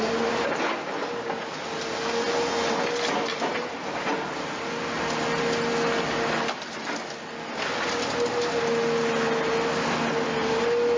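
A CAT 336F long-front demolition excavator's hydraulic crusher jaws biting into a concrete floor slab: crunching and crackling of breaking concrete, with one sharp crack about six and a half seconds in. The machine's hydraulics run underneath with a steady whine.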